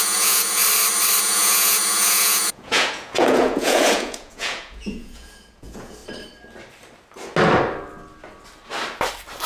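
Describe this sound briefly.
TR Maker belt grinder running with a steel hammer head held against the abrasive belt.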